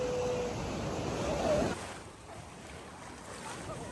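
Ocean surf washing around waders in the shallows, with wind rumbling on the phone microphone; a voice holds a long 'ahh' in the first second. About halfway through the rumble drops away to a softer wash of small waves.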